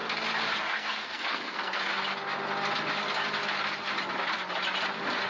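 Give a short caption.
Rally car driving on a gravel road, heard from inside the cabin: a steady engine note at constant revs under a continuous crackle of gravel and small stones striking the underbody and wheel arches.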